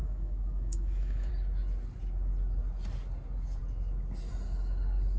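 Steady low rumble inside a parked car's cabin, with one faint click about half a second in.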